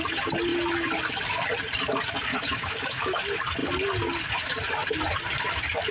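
Water running and trickling in a small irrigation channel: a steady, crackly splashing hiss, with a few faint, short low tones underneath.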